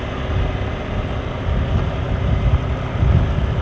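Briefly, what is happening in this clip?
Cummins ISX15 diesel in an International ProStar semi tractor idling steadily, with gusts of wind buffeting the microphone now and then.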